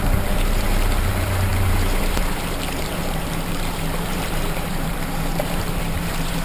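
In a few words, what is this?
boat motor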